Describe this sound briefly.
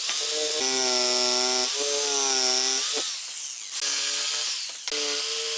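Makita corded jigsaw cutting through pine boards, its motor whine shifting in pitch as the blade bites. It stops and starts several times, with short breaks between runs.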